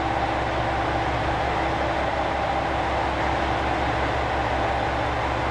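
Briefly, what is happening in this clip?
JR Shikoku 2000 series diesel railcars idling while standing at the platform: a steady low engine throb with a constant hum above it.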